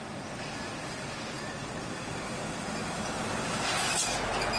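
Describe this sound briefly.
Heavy diesel tractor-trailer trucks passing close by one after another: engines running and big tyres rolling on the road.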